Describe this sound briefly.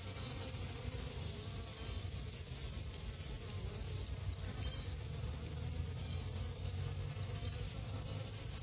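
Honeybees buzzing close by at the water's edge, over a loud, steady, high-pitched insect chorus.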